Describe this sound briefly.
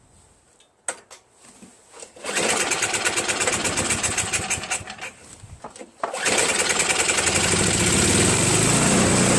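Five-horsepower Tecumseh snowblower engine on a Craftsman 524 two-stage snowblower. It opens with a short steady hum and a few clicks.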